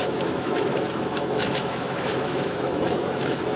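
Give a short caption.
Wind buffeting the microphone over the wash of water along a moving boat's hull, with a steady low drone underneath.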